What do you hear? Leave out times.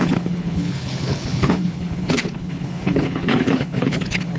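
Kubota mini excavator's diesel engine running steadily, with frequent irregular knocks and clanks from the machine at work.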